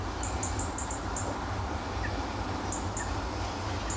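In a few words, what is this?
bird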